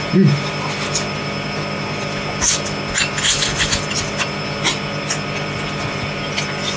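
A short hummed 'mm' from the eater, then a run of sharp crackles and clicks from eating crispy dried fish (tuyo) with the fingers.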